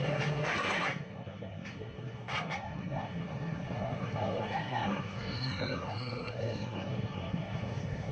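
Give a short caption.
Busy market-street traffic: a steady low vehicle rumble, with a crowd's voices in the background and vehicle horns sounding.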